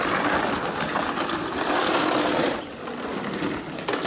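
Hard plastic wheels of a toy dump truck rattling and grinding as it is pushed along a rough concrete sidewalk, loudest about two seconds in.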